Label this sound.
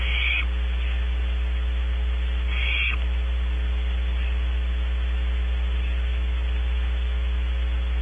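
barn owl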